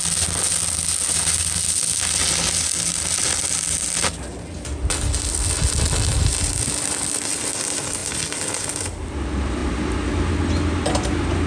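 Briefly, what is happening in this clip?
Electric arc welding on steel plate.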